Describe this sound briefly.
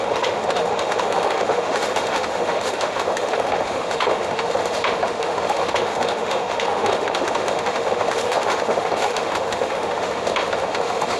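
Subliminal track.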